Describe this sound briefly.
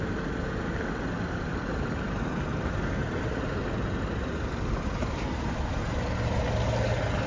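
A 2017 Chery Tiggo 2's 1.5-litre inline-four engine running steadily, with a low hum.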